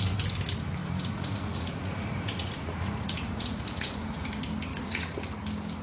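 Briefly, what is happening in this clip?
Bread slices topped with minced pork deep-frying in hot oil in a steel wok: the oil sizzles with dense, continuous crackles and pops.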